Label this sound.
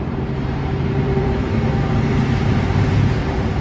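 mechanical hum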